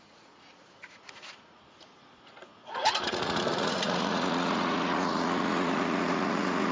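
Push lawn mower's small engine starting up. After a few faint clicks it catches about two and a half seconds in, its pitch rising briefly, then runs steadily.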